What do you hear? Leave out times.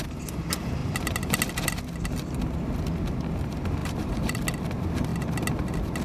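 Car driving along a city street, heard from inside the cabin: a steady low rumble of engine and tyres on the road.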